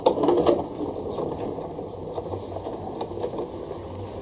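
Robotic lawn mower running with a steady low hum, after a quick cluster of clicks and knocks in the first second.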